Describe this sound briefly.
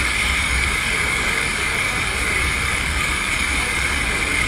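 Steady rushing of a sheet of water pumped up the slope of a FlowRider-type artificial wave, heard close to the water's surface.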